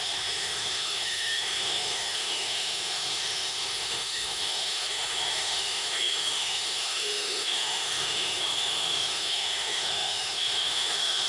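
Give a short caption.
A few knocks and clicks.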